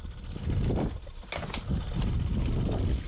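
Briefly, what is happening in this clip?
Wind buffeting the microphone in uneven gusts, with choppy water lapping at the stern of a small fishing boat.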